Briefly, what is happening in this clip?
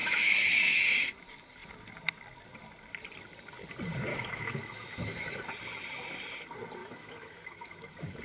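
Scuba diver breathing through a regulator underwater.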